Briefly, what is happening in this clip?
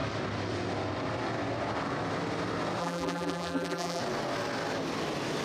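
A field of street stock race cars running flat out around a dirt oval, many engines sounding together loud and steady, their pitch rising and falling as the cars pass and lift for the turns.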